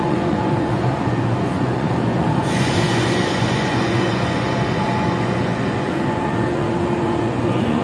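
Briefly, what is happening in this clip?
Electric commuter train standing at the platform, its onboard equipment giving a steady hum.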